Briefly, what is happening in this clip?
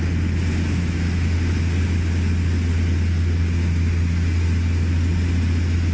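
A de Havilland Twin Otter's twin PT6A turboprop engines and propellers in cruise, heard inside the cabin as a loud, deep, steady drone.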